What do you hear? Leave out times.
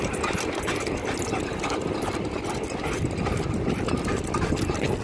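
Beach cruiser bicycle rolling over asphalt with a dog trotting alongside on a leash attachment. Wind buffets the microphone under a steady rumble.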